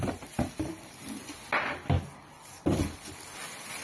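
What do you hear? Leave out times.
Handling an air fryer in its plastic bag: the plastic rustles and crinkles among a string of irregular knocks and bumps against cardboard and a table.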